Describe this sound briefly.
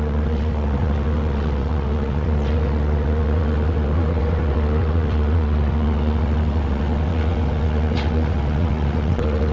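A large engine running with a steady low drone.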